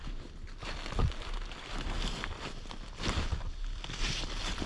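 Footsteps crunching and shuffling through snow-dusted dead leaves, with a few sharper knocks along the way.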